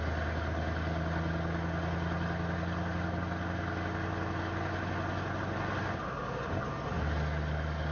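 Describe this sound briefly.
Scania 164L 580's V8 diesel with open exhaust pipes, heard from inside the cab, pulling steadily at road speed.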